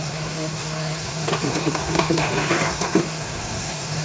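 Steady low hum with a constant hiss in a small room. From about a second and a half to three seconds in there is a cluster of light clicks and rustles, as the basket and bowl of green beans are handled.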